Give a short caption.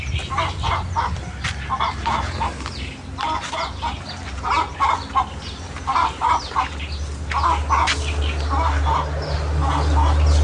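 Chickens clucking faintly in short repeated calls, over a low steady hum.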